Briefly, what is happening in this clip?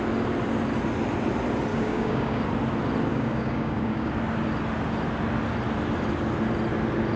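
Car driving on a road.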